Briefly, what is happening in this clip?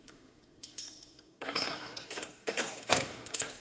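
Galvanized sheet-steel damper frame being closed and fixed by hand: irregular metal clanks, clicks and rattles, each ringing briefly, as the frame parts are pressed together, clamped with locking pliers and clinched at the corner.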